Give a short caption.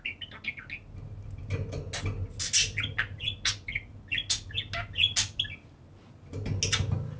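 A pair of budgerigars warbling and chattering, with frequent sharp chirps.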